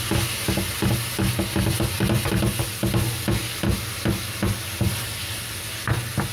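A fork scraping and tapping against a frying pan as ground beef is broken up into small chunks, in quick irregular clicks over a steady sizzle of the hot oil.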